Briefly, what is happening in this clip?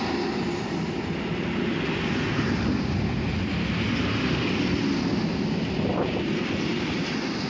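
Freight train of flat and covered wagons rolling past close by.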